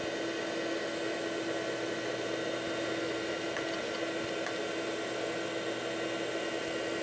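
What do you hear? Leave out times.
Steady electrical hum and fan-like whir of running computer and video equipment.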